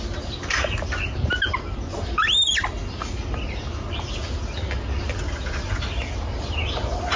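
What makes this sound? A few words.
monkey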